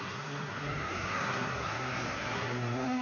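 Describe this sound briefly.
Peugeot 106 S16 rally car's 1.6-litre 16-valve four-cylinder engine driven hard past the roadside, its note rising steadily under acceleration.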